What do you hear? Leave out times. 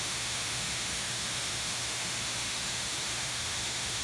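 Self-serve car wash high-pressure wand spraying a rinse, a steady loud hiss of the water jet striking the branches of an artificial Christmas tree, with a steady low hum underneath.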